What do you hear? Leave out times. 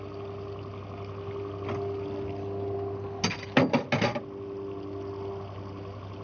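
Outboard motor running steadily at trolling speed.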